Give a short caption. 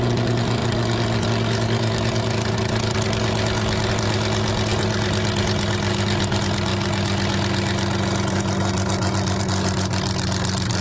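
Holden grey motor straight-six of a dragster running at low revs.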